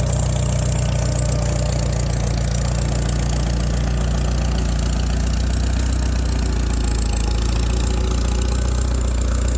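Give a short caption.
Farmall tractor engine running steadily.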